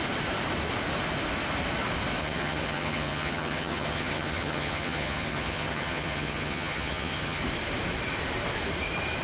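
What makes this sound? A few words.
steam train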